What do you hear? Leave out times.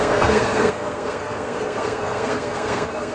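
Electric meat grinder running with a steady motor hum as it minces meat.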